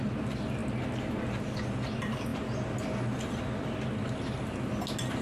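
A steel fork and spoon clink a few times against a ceramic bowl while noodles are twirled, over a steady low hum.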